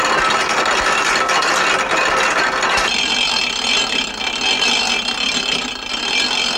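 Rope-making machine running, its gears and mechanism clattering in a dense, rapid ratcheting rattle. The sound changes character about two and a half seconds in and cuts off suddenly near the end.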